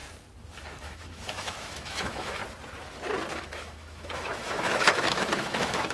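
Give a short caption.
Vertical blind slats rustling and clattering as people push and pull their way through them.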